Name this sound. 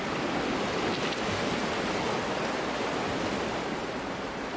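ocean waves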